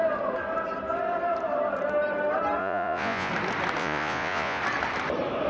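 Stadium crowd of football supporters singing a chant together in long, gliding notes. About two and a half seconds in, it switches abruptly to a loud wash of applause and cheering, which cuts off suddenly about two seconds later.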